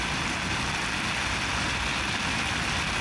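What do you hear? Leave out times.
Portable gas camping stove burning steadily under a pot of meat: a continuous, even hiss.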